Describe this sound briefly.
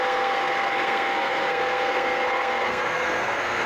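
Milling machine end mill taking a slow, light finishing pass along the edge of a metal plate, shaving it to a clean surface.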